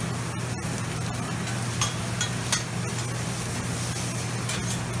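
Meat and vegetables sizzling on a Mongolian barbecue flat-top griddle, with a few sharp clinks of metal spatulas on the griddle, over a steady low hum.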